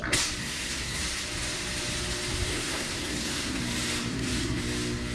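Fog machine firing, a 1,000-watt Spirit Halloween unit: fog jets out with a steady hiss over a low hum. The hiss starts suddenly just after the start.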